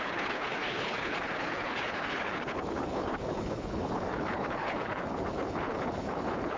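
Steady wind rushing over the microphone of a camera riding along on a moving bicycle.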